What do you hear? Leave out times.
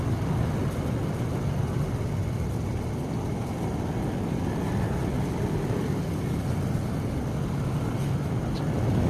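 Steady street traffic noise, a continuous rumble with no single event standing out.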